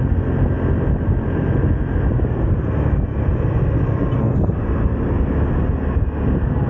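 Vespa scooter riding along, its engine running steadily under a loud, low rumble of wind on the microphone.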